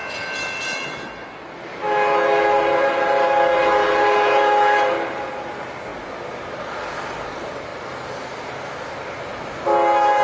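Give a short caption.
Diesel freight locomotive's air horn sounding the grade-crossing signal as the train approaches.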